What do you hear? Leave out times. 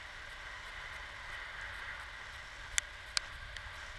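Wind rushing past the microphone during a paragliding flight, with a steady high-pitched whistle and a low rumble, and a few sharp clicks scattered through it.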